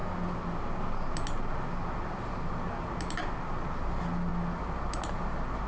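Computer mouse button clicks, three in all, each a quick double tick, spaced about two seconds apart, over a faint steady hum.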